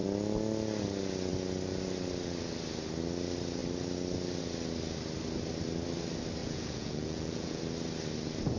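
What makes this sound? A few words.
wind turbine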